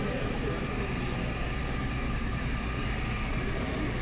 The best thing about being adult is drinking chocolate for breakfast.